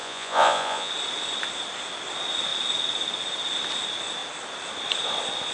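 Night insect, cricket-like, trilling steadily at one high pitch, swelling a little in the middle. A brief rustle about half a second in.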